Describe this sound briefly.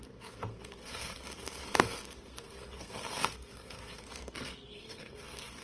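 Plastic mailer and bubble wrap rustling and crinkling as a package is handled and cut open with scissors.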